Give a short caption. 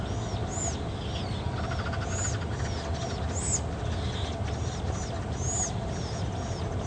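Wild birds calling, mostly short, high, repeated chirps from several birds, over a steady low rumble.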